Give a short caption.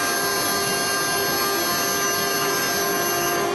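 Spindle of a 3030 mini CNC router engraving a relief into a metal disc: a steady whine of several held tones over rough cutting noise.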